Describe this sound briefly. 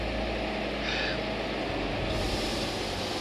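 Unimog expedition truck's engine running steadily under load as it drives through a shallow rocky creek crossing, with a constant noisy wash over the engine note.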